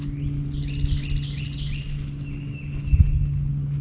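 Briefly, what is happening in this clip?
Backyard songbirds singing in repeated short trilled phrases, over a steady low hum.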